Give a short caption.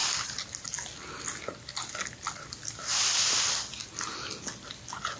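Dog gnawing and chewing a strip of oven-baked liver: faint scattered clicks and crunches.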